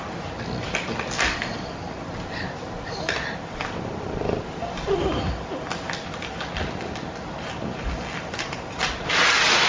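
French bulldog sniffing and nosing at a paper-wrapped present: faint snuffling with scattered crinkles of wrapping paper and a few soft thumps, and a louder rustle near the end.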